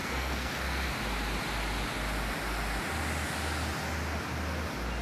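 White water of the Hogenakkal Falls cascading over rock ledges: a loud, steady rush of falling water.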